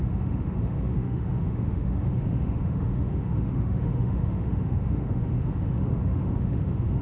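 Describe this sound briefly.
A car driving on the road: steady tyre and engine noise, a low even rumble.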